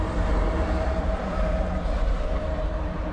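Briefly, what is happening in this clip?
Arbos 4090Q tractor's diesel engine running steadily at a low rumble, heard from inside its cab.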